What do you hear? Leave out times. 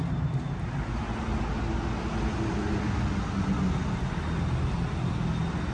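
Astra Imperio Metropolitan tram running along the track.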